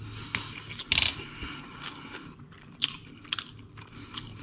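A person chewing a mouthful of fried rice and kimchi, with scattered short clicks and crunches from the mouth over a steady low hum.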